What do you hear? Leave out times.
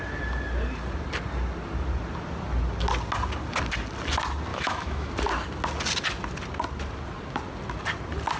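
Handball rally.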